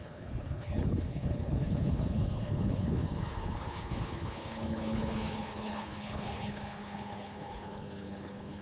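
Small propeller plane's engine droning as it flies past, its pitch falling as it goes by, then holding steady as it moves away. A loud low rushing noise comes in the first few seconds.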